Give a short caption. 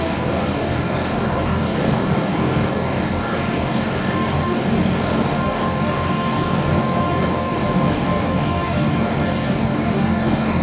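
VMZ-5298.01 trolleybus heard from inside the passenger cabin while under way.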